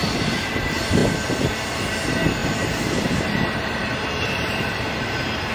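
Intermodal freight train of trailers on flatcars rolling past: a steady rumble and clatter of wheels on rail, with a few louder knocks in the first half and a faint thin wheel squeal over it.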